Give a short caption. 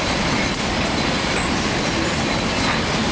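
Automatic packing machine and its conveyors running in a sugar factory: a loud, steady mechanical din with scattered clicks and clatter.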